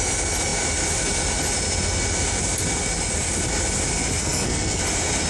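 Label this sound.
diesel locomotive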